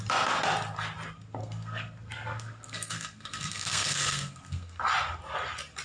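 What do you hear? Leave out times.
A thin plastic bag rustling and crinkling while a metal spoon scrapes and clicks against a plastic bowl, scooping soft bait dough into the bag, in short irregular bursts.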